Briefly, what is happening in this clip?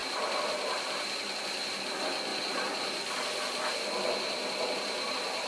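High-pressure car-wash jet spraying water onto a car's wheel arch and underbody, a steady hiss with the pump's constant high whine underneath.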